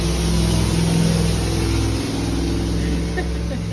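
Motor vehicle engine running loudly, a low steady drone that eases off slightly a little over two seconds in.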